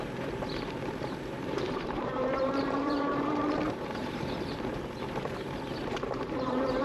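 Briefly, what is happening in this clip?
E-bike riding over a dirt trail: a steady rumble of tyre and frame noise with scattered sharp rattles and knocks.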